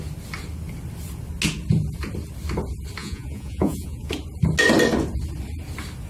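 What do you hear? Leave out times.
Wooden rolling pin rolling out dough on a board.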